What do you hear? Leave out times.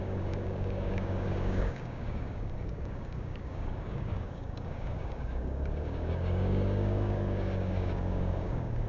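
Honda PCX125 scooter's single-cylinder engine running under throttle, heard from inside the rider's helmet with wind rush.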